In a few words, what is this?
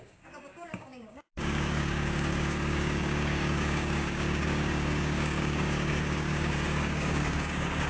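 tricycle engine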